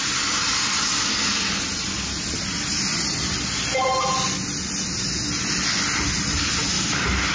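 Steady hiss of compressed air, with a short tone about three and a half seconds in.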